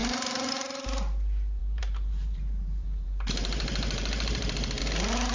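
Impact wrench hammering on a car's wheel nuts to undo them, in two runs with a pause of about two seconds between; each run has a rising whine as the tool spins up.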